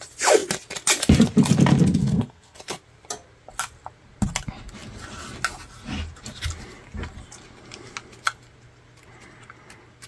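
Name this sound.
masking tape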